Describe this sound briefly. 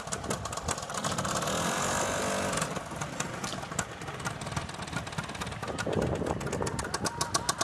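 Small two-stroke engine of a vintage scooter running as it is ridden slowly past, over people talking.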